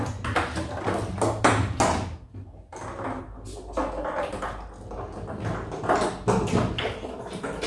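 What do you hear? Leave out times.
A pine cone batted by playing kittens, clattering and rolling across wooden deck boards.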